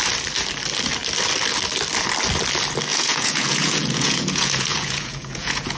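Plastic packaging bags crinkling and rustling in the hands as they are unwrapped, a continuous run of irregular crackles that thins out a little near the end.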